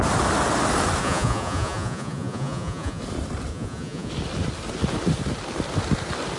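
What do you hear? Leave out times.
Wind buffeting the microphone of a camera carried at speed down a groomed snow piste, rushing in loud surges.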